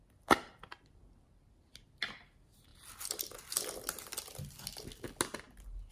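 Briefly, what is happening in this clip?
Hands handling plastic containers and a squeezable toy over a bowl of slime.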